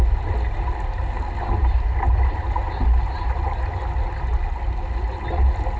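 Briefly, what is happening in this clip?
Water rushing along the hull of a sailboat under way, with wind buffeting the microphone in uneven gusts and a few short knocks.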